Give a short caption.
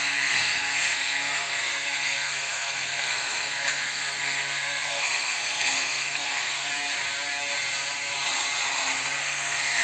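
Braun Series 3 ProSkin 3010s electric foil shaver running with a steady buzz as it is drawn over stubble, cutting the whiskers.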